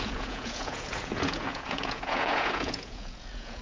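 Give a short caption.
Mountain bikes ripping past one after another on a dry dirt trail, knobby tyres scrubbing and skidding through loose dirt.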